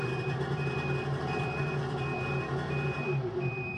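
Ski-Doo 800 E-Tec two-stroke twin running at about 2,000 rpm in its summer-storage oiling mode, with a high beep repeating about every three-quarters of a second. Near the end the engine dies away as the storage process completes.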